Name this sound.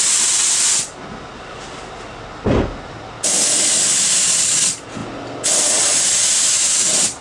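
spray gun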